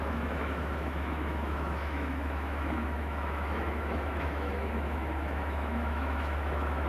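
Diesel locomotive hauling a rake of coaches, approaching slowly with its engine running steadily and growing slightly louder, while a second passenger train also approaches.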